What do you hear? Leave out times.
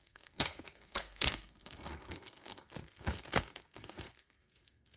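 Plastic shrink-wrap being torn and crinkled off a CD jewel case.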